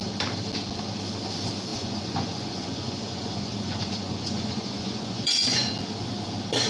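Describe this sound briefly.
Kitchen clatter of pots, lids and metal utensils: scattered light clinks and taps.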